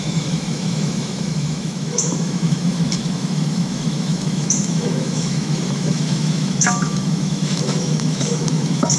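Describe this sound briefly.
Hot coals being handled with metal tongs and set onto a cast iron Dutch oven lid.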